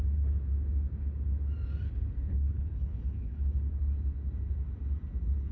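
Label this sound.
freight train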